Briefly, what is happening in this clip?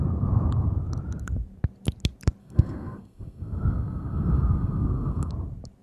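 Close-miked ASMR hand sounds.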